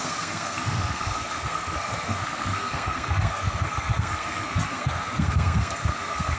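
Chicken and potato curry sizzling in a steel kadai over a wood-fired clay stove: a steady hiss, with soft irregular low thumps as a steel spatula stirs the pieces.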